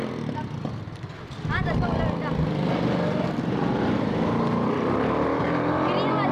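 A motor vehicle engine runs close by from about one and a half seconds in, a steady hum whose pitch creeps up slightly. Short bursts of voices come over it about one and a half seconds in and near the end.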